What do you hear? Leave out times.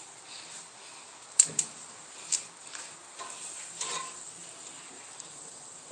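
Several sharp clicks and clatters of food being turned and shifted on a grill's metal grates.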